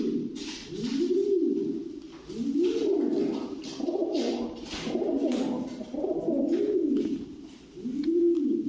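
Fancy domestic pigeons cooing: a steady string of low coos, each rising and falling in pitch, about one a second.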